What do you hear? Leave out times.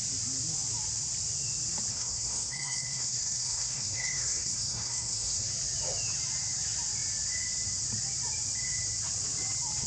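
Steady, high-pitched chorus of insects, with faint short chirps and scattered light clicks over it.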